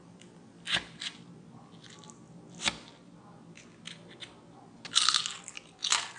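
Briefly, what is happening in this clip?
Crispy fried potato bites crunching as they are bitten and chewed: a few separate sharp crunches.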